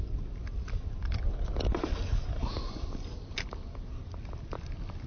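A spinning rod and reel being cast: a few clicks as the reel is handled, fishing line hissing off the spool for about a second and a half, then one sharp click as the bail snaps shut.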